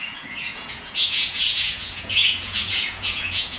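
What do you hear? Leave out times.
Caged common nightingales chirping continuously, a dense run of short high-pitched notes in quick succession.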